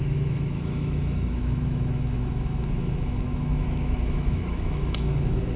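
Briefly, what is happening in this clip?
A steady low hum of a running engine or motor.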